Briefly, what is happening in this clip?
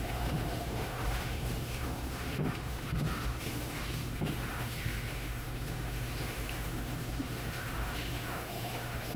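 Handheld shower sprayer running water over a wet dog in a bathtub: a steady spray, with a few sharp knocks along the way.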